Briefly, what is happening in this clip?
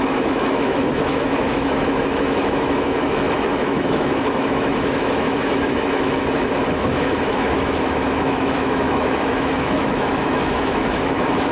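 Tobu 5700 series electric train running steadily along the track, heard from the cab: an even rumble of wheels on rail with a constant hum underneath.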